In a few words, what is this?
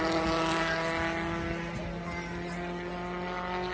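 race car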